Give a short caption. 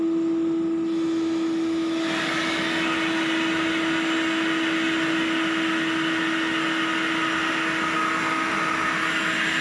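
Hydraulic power unit of an FRC davit running with a steady hum on one held tone.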